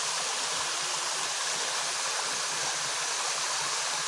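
Steady rush of a thin curtain waterfall: many small streams of water falling from a rock ledge and splashing onto stone below.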